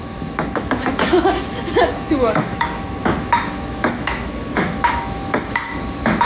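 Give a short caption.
Table tennis ball being played in a rally, clicking sharply off the paddles and the table.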